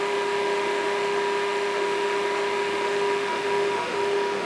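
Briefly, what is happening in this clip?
TIG welding arc from an EWM Tetrix 300 AC/DC Comfort 2.0 on stainless steel.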